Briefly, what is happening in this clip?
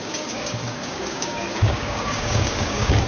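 Outdoor street and shopping-arcade ambience heard while walking.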